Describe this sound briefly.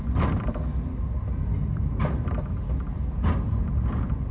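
Takao Tozan funicular cable car running downhill: a steady low rumble from the car, broken by a handful of sharp, unevenly spaced clacks from its wheels on the track.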